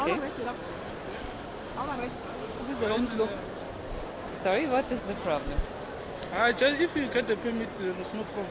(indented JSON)
{
  "title": "Park Station, Johannesburg, South Africa - you must have a permit...!",
  "date": "2006-03-07 12:16:00",
  "description": "For these recordings, I asked people in the inner city of Johannesburg, Park Station and Alexandra Township to read sentences from Nelson Mandela’s biography ‘Long Walk to Freedom’ (the abridged edition!) but translated on the spot into their own mother-tongues.\nThese are just a few clippings from the original recordings for what became the radio piece LONG WALK abridged.\nand these clippings of previously unreleased footage from the original recordings made on a borrowed mini-disc-recorder in Park Station Johannesburg…\nLONG WALK abridged was first broadcast across the Radia-Network of independent stations in January and February 2007.",
  "latitude": "-26.20",
  "longitude": "28.04",
  "altitude": "1751",
  "timezone": "Africa/Johannesburg"
}